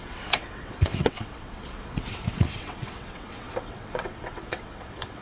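Cables and plastic connectors being handled on a tabletop: scattered small clicks and taps with a few soft low thumps, over a faint steady hiss.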